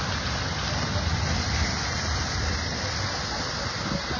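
Steady hiss of light rain on a wet cobbled street, with a low rumble of wind on the microphone.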